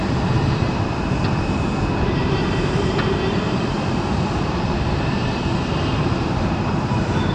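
Jet airliner engines running at an airport, a steady rushing noise that holds an even level throughout.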